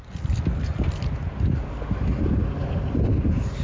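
Wind buffeting the microphone outdoors: an uneven low rumble.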